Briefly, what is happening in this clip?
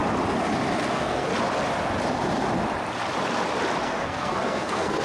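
Small waves washing onto a sandy shore, with wind blowing across the microphone.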